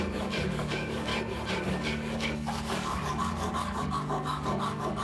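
Handsaw cutting through a wooden workpiece held in a vise, in quick even strokes about three a second, becoming a steadier rasp in the second half.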